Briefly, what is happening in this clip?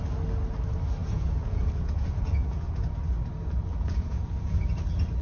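Low, steady rumble of a London double-decker bus heard from inside.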